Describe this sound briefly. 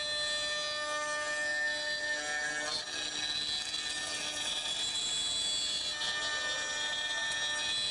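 A 4-axis CNC router's spindle running and its cutter carving a gourd turning in the rotary chuck: a steady high whine of several held tones over a hiss of cutting.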